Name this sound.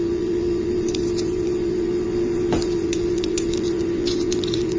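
camera lens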